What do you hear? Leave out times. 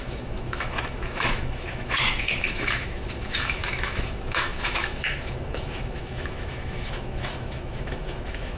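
A small cardboard trading-card box being torn open and a stack of cards slid out of it.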